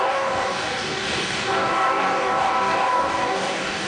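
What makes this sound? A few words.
train horn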